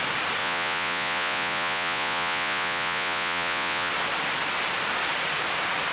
L'Aquila, Fontana delle 99 Canelle - 2017-05-22 06-99 Cannelle
L'Aquila AQ, Italy, 22 May 2017